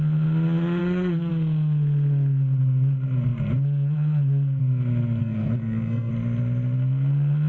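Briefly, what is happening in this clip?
125cc supermoto pit bike's single-cylinder engine, heard onboard, running hard around a track: its pitch climbs under throttle and falls as it slows for corners, with several brief sharp dips at gear changes or throttle lifts.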